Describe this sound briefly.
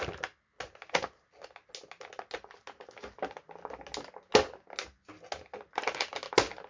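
Plastic action-figure packaging crinkling and clicking in irregular bursts as the figure is worked free of its plastic tray.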